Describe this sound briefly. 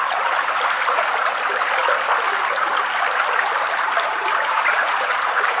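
A shallow stream flowing over gravel and stones, a faint, steady rush of water.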